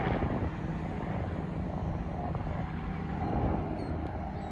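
Helicopter flying away, its rotor and engine a low steady drone that fades as it draws off.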